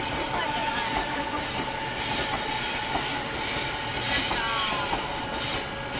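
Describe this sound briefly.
Odakyu Romancecar 60000 series MSE electric train rolling over the level crossing, its wheels clattering.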